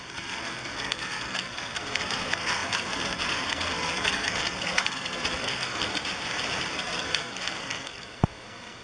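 Dog treadmills running with dogs trotting on the belts: a steady rushing noise that stops with a sharp click near the end.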